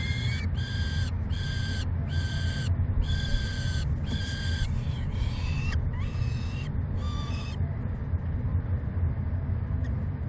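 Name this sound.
falcon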